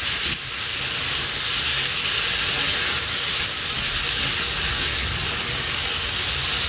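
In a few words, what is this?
frying pan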